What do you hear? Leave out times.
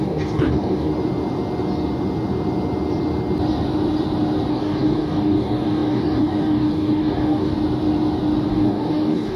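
Steady hum of an electric multiple unit passenger car's onboard equipment.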